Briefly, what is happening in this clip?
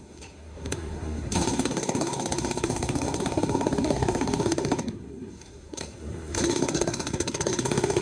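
Pneumatic jackhammer (air-powered concrete breaker) hammering its chisel bit into a concrete slab with a rapid, continuous pounding.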